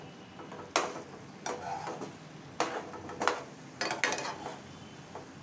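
A spoon stirring chicken pieces in a thick yogurt masala in a nonstick kadhai, with irregular knocks and scrapes against the pan about once a second.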